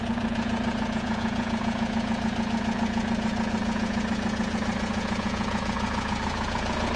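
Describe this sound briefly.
Citroën Jumper's 2.2 HDi four-cylinder turbodiesel idling steadily.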